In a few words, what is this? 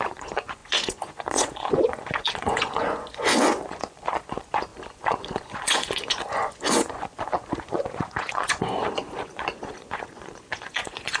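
eating noodles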